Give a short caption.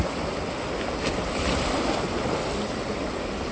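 River water rushing steadily in a current.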